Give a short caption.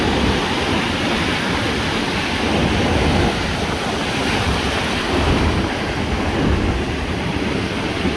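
Atlantic surf breaking and washing in over the shore and around a concrete breakwater, a steady rushing wash, with wind buffeting the microphone.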